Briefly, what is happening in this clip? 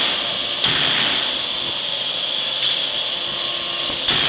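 A 3-ton impressed die forging hammer striking a glowing crankshaft blank in the die: about six heavy blows at irregular intervals, each ringing on briefly, over a steady high hiss.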